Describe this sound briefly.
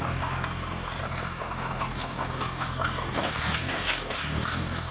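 Wacker Neuson 1404 mini excavator's diesel engine running steadily.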